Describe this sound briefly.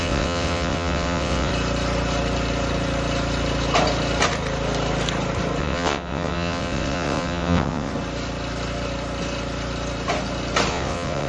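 DR K28 Pro log splitter's small gas engine running steadily, with several sharp cracks and knocks spread through as the splitter drives through hardwood logs.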